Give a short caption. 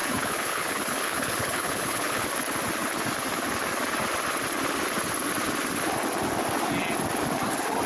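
Helicopter rotor and engine noise, a steady rushing sound.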